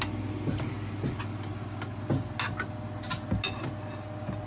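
A metal fork clinking and scraping against a glass baking dish and a ceramic plate as turkey tetrazzini is served: a string of irregular taps and clicks, busiest in the second half, over a steady low hum.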